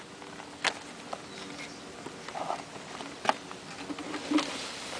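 Wooden hive frames knocking against each other and the wooden hive box as they are slotted in by hand, with a few sharp knocks. An insect buzzes faintly in between.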